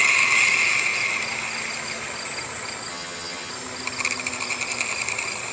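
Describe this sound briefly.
Crickets and other insects chirring steadily, with a faint run of evenly repeating chirps and a high, steady whine.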